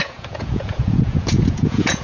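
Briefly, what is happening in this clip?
Metal clanks and knocks from a small hydraulic floor jack being worked by hand with pliers under a pickup's front end.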